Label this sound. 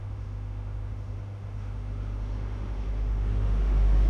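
road traffic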